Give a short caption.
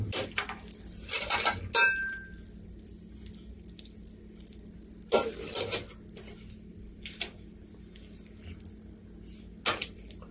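Drained elbow macaroni tipped from a metal colander into a pan of cheese sauce: scattered knocks and clinks of metal against the pan.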